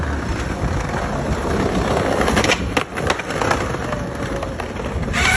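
Skateboard wheels rolling over brick paving in a steady rumble, with three sharp clacks of the board about halfway through and a louder scrape and clack at the end.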